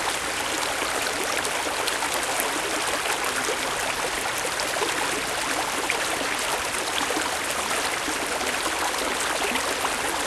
Small river flowing into the Tevere river. Recorded in Città di Castello, Umbria, Italy. Hope you'll like it.
waterfall, flow, small, river, water, stream